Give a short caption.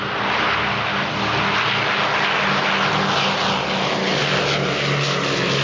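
Douglas DC-6B's four Pratt & Whitney R-2800 radial piston engines and propellers running at power, a loud steady drone.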